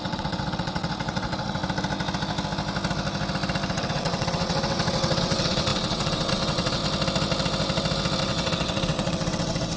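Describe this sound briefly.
1972 Balkan Mk 50-3 moped's 50cc single-cylinder two-stroke engine idling steadily.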